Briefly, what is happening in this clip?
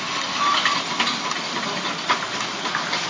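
1918 Kerr Stewart narrow-gauge steam tank locomotive approaching slowly with its coaches, heard faintly: a soft steady steam hiss with scattered light clicks from the wheels and track.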